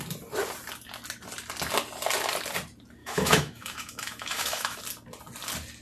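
Plastic bag of thawed frozen corn being handled: the plastic crinkles and rustles in irregular crackles, with a brief pause about halfway through.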